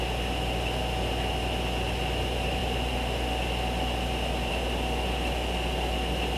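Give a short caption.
Steady hum and hiss of a computer fan and electrical noise: a constant low drone with faint steady high whines over it.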